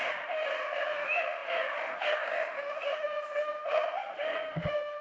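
Beagles baying on a rabbit's trail: their overlapping cries repeat several times a second without a break, the sound of the dogs running a rabbit.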